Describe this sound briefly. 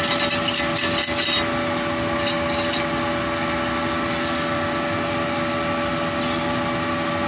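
Steady hum of a switched-on Multipro TIG 200A-SA inverter welder idling.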